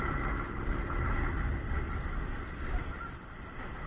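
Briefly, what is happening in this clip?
Steady engine hum with a low rumble, typical of a boat engine running in a harbour.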